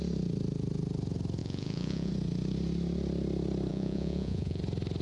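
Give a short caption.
2004 Yamaha YFZ450 quad's single-cylinder four-stroke engine being revved up and down over and over as it is ridden on ice and snow. Short hissing bursts of snow sprayed by the tyres come and go.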